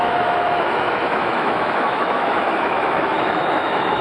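Large crowd cheering and shouting in a steady, dense wall of noise, with a few long held high tones rising above it.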